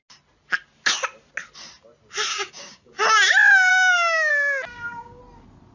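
Domestic cat making a few short sounds, then one long drawn-out meow about three seconds in, falling slightly in pitch before it stops.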